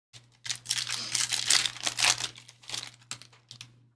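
Foil trading-card pack wrapper being torn open and crinkled: a dense run of crackling and tearing that swells in the middle and fades out just before the end.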